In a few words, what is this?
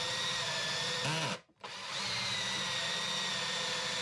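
power drill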